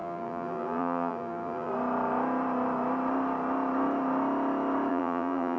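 Trophy truck race engine pulling under acceleration, heard from inside the cab. Its note wavers briefly about a second in, then holds and edges slowly upward as the truck gains speed.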